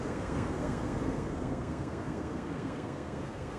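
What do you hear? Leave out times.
Ocean surf.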